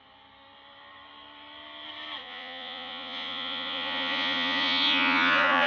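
Citroën C2 rally car coming up the stage under full throttle, its engine getting steadily louder. It changes up once about two and a half seconds in, then revs higher as it closes in. Near the end it goes past with a sharp drop in pitch and the sound falls away.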